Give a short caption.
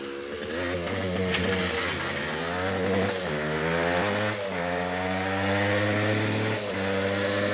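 Small trail motorcycle engine accelerating through the gears, its pitch climbing and dropping back at each of several shifts.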